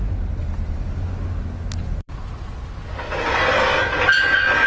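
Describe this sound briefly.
Steel forklift hook attachment clanking and scraping as it is slid onto the forks, several separate knocks over a low steady hum.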